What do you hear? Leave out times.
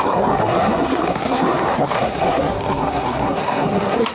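Skateboard wheels rolling over smooth concrete with a steady rumble.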